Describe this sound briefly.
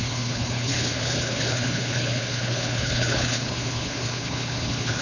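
Belt grinder motor running with a steady hum while a forged 1095 steel knife blade is pressed to the abrasive belt for a profile grind.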